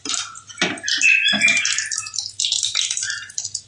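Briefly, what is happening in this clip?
Aloo tikkis (potato patties) shallow-frying in hot oil in a pan: irregular sizzling with many small crackling pops from the oil.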